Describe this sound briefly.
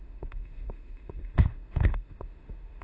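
Mountain bike riding down a dirt trail: tyres running over gravel and a low rumble, with the bike rattling and knocking sharply over bumps.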